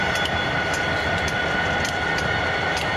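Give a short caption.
Diesel locomotives, among them a new Southern Pacific EMD GP60, running close by with a steady low rumble and a high whine.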